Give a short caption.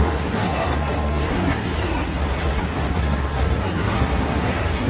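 Steady rumble of a CSX ballast train's hopper cars rolling past close by, steel wheels on the rails.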